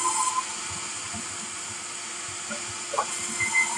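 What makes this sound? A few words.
sawmill saw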